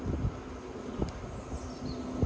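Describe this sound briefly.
Diesel engine of a rail track tamping machine approaching slowly, its rumble and low hum growing steadily louder, with wind buffeting the microphone.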